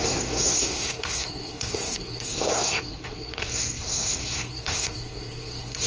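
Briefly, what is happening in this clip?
Writing on a slate: a series of short scratching strokes with a few sharp taps.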